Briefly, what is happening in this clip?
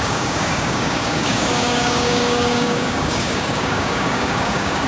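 Automatic wood-strip gluing and panel-cutting line running.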